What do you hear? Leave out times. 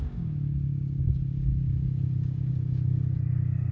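Polaris RZR side-by-side's engine revving up and dropping back repeatedly as it accelerates over dirt tracks, loudest in a hard run early on.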